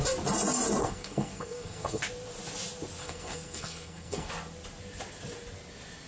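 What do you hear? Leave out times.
Handling noises on a desk.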